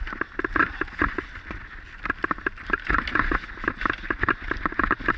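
Mountain bike rattling and bumping over a rough dirt trail at speed: a fast, irregular run of clacks and knocks over a low rumble.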